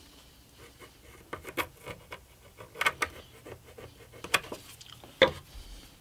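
Pencil scratching on MDF as it is drawn round a bottle to mark a rounded corner, with light clicks and taps as the bottle and workpiece are handled, and one louder knock a little past halfway.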